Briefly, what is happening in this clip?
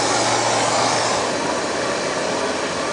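Steady rushing noise.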